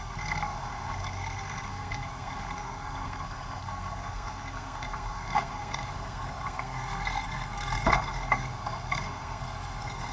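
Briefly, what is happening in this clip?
Off-road vehicle crawling over a rough dirt trail, its engine running slow and steady under a faint whine.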